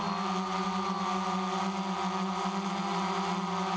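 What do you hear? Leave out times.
DJI Phantom quadcopter's motors and propellers spinning, a loud steady buzzing whine heard from right beneath the rotors, with several close tones that waver slightly against each other.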